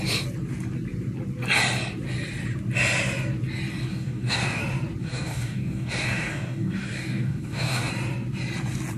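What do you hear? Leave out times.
A woman breathing hard from exertion during lunges.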